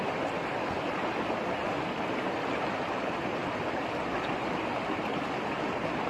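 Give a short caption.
Steady rushing of a stream.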